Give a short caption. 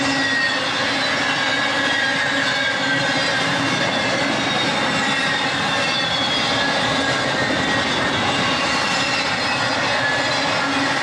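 Intermodal freight cars of a BNSF train rolling past on steel rails: a steady, loud noise of wheels on track, with faint high wheel squeal drifting in pitch throughout.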